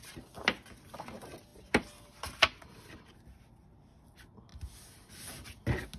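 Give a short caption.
Scored cardstock being folded and burnished with a bone folder: paper rubbing and sliding on a tabletop.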